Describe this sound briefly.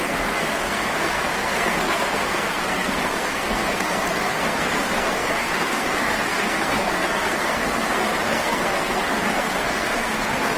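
Stream water rushing and splashing past rocks and a fallen log, a steady, even rush.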